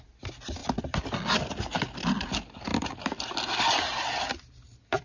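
A cardboard trading-card box is being torn open at its glued flap, with tearing, scraping and rustling of card that dies away about four seconds in. A single tap follows near the end.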